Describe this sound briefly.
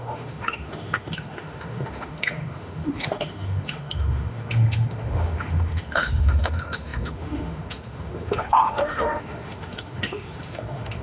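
A person chewing a mouthful of rice and fish curry with wet mouth sounds, along with small clicks of fingers mixing food on a stainless steel plate.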